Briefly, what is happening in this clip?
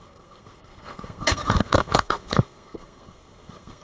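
Sharp clattering knocks of a bicycle and its mounted camera jolting over rough, cracked pavement.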